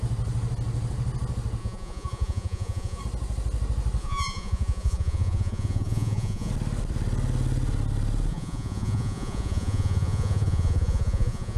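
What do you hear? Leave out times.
Motorcycle engine running steadily at low revs during a slow ride, a continuous low rumble.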